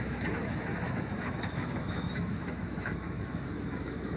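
An engine running steadily at a low, even pitch, with wind noise on the microphone.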